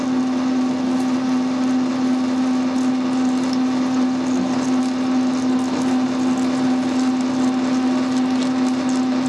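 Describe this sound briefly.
Metal lathe running with a steady whine while a twist drill in the tailstock bores through a steel tube spinning in the chuck.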